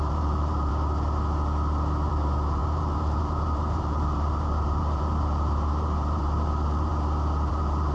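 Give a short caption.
Cessna 172's piston engine and propeller droning steadily in flight, heard inside the cockpit as a constant low hum.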